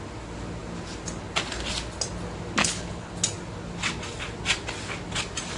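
Large scissors cutting along a marked line on a pattern piece: a series of short, sharp snips about two a second, starting about a second in.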